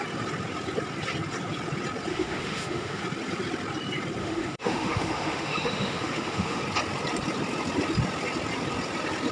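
Steady engine-like background rumble with a faint constant tone, broken briefly about halfway through; a short loud knock near the end.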